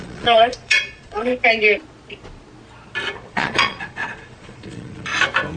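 Metal spatula scraping and clinking against a cast-iron skillet while lifting cinnamon rolls out, in several separate clinks.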